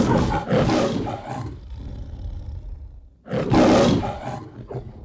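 The Metro-Goldwyn-Mayer logo lion roaring. A long first roar in two pulses is followed by a quieter stretch, then a second, shorter roar about three seconds in.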